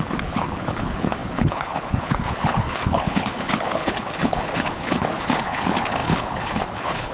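Hoofbeats of a horse trotting on wet, muddy arena footing: a steady run of sharp clip-clops.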